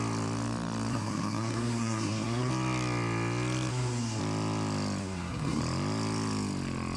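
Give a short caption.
Engine of an off-road vehicle running hard at high revs, held on the throttle throughout.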